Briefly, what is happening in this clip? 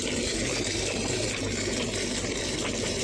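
Cow being milked by hand: streams of milk squirting from both hands in turn into a part-filled enamel bucket, hissing and splashing into the froth.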